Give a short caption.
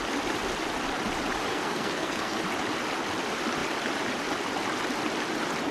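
Silence.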